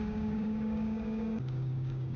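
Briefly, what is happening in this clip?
Legend car's Yamaha 1250 cc four-cylinder motorcycle engine at racing speed, heard from inside the cockpit, its pitch rising and falling with the throttle through the turns.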